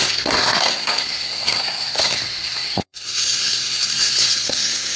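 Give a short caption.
Battery-powered plastic toy trains running on plastic track: the rapid clicking whir of the small motor and gears, with scattered sharper clacks.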